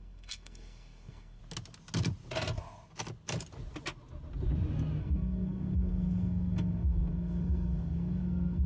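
Clicks and knocks from the key and ignition. About four and a half seconds in, the Porsche Cayenne GTS's V8 cranks, catches and settles into a steady idle.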